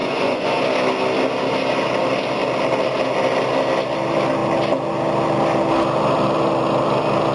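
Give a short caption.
Wood chipper's four-stroke petrol engine running steadily.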